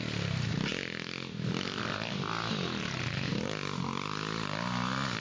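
Small four-stroke YCF 140 pit bike engines revving hard as the bikes ride past and away. The pitch rises and falls repeatedly with throttle and gear changes.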